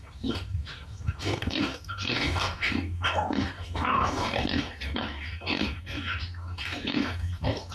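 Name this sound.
pig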